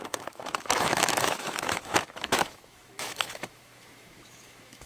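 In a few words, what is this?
rustling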